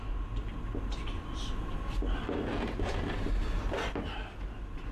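A few short knocks and clatters of kitchen handling, as a spatula and cookware are picked up and moved at the stove, the loudest about four seconds in. A steady low hum runs underneath.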